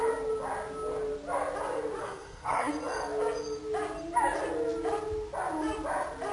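A group of golden jackals howling and yipping in a chorus: several overlapping high, wavering wails with short yips, going on without a break.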